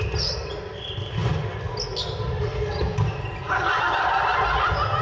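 Noise of an indoor ball game in a hall: balls thudding on the floor, a few short high squeaks, and shouting voices that get louder about two-thirds of the way in.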